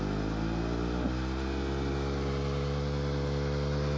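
Motorcycle engine running steadily at idle, its pitch rising a little in the first second before holding even.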